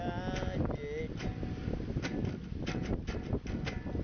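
Steady wind rumble on the microphone. A man's voice sounds for about the first second, then comes a run of sharp irregular clicks.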